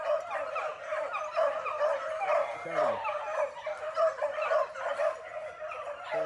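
A pack of young rabbit-hunting puppies yipping and baying in a steady chorus of rapid, overlapping high yelps as they run a rabbit on its trail.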